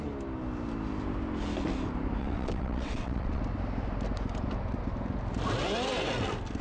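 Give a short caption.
Arctic Leopard electric dirt bike's motor whining in short throttle bursts.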